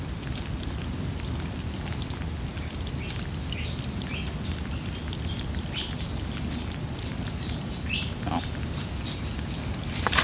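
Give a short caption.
An insect trilling steadily at a high pitch in even pulses. Over it come scattered small clicks and rustles as hands sort shrimp out of wet leaf litter and trap netting.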